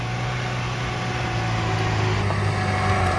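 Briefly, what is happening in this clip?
Lada Niva 1.7 petrol four-cylinder engine pulling the SUV up a rocky dirt track. It grows steadily louder as the vehicle comes close, and the revs rise and fall with the terrain.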